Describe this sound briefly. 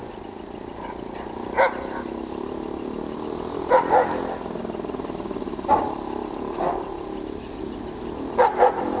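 A dog barking in short sharp barks, singly and in quick pairs, about a dozen times, over the steady hum of a running machine engine.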